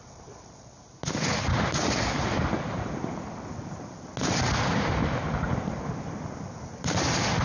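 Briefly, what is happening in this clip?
Aerial firework shells bursting overhead: five sharp bangs.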